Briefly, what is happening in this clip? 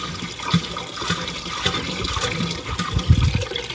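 Toddy (palm wine) poured from a plastic jerry can into a plastic drum.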